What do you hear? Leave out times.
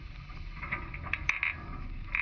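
Wind buffeting the microphone and water rushing and splashing along the hulls of a sailing catamaran under way, rising and falling unevenly with the gusts and waves.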